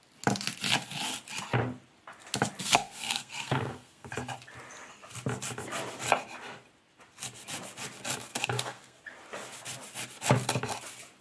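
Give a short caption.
Chef's knife chopping a leek finely on an end-grain wooden board: runs of quick knife strikes against the wood, broken by short pauses.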